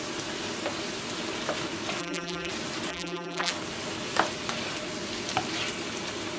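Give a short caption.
Ground beef sizzling as it browns in a nonstick frying pan, stirred with a plastic spatula that scrapes and taps the pan now and then.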